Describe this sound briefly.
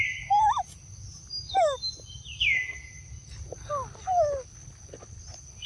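High whistled calls that fall in pitch.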